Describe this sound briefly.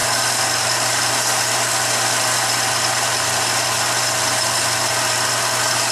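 A billiard cue lathe running steadily with a constant low motor hum and a hiss, while 1000-grit sandpaper is held against the spinning cue shaft.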